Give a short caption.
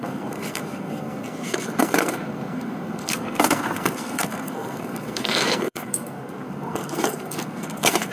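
Skateboards popping and landing on concrete during flatground flip tricks: a series of sharp wooden clacks, about eight in all, from the tails snapping and the boards slapping down.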